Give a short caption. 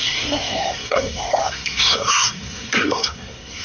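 Water poured from a mug into a wok of fried pumpkin.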